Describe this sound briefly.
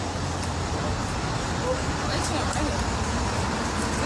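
Steady road-vehicle noise recorded on a phone: a low rumble with traffic hiss. It cuts in suddenly, with faint voices under it and a few small clicks.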